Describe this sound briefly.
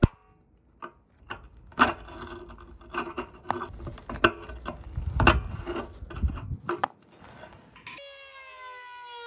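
Flat screwdriver scraping and prying at rusted screws on the steel badge plate of a JAWA motorcycle fuel tank: a run of sharp metal clicks, knocks and scrapes.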